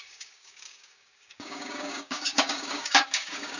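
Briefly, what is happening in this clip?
Rusty hatchet head being scrubbed in a stainless steel sink, with loosened rust being cleaned off after electrolysis.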